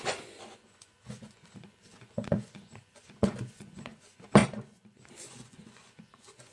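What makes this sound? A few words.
impact wrench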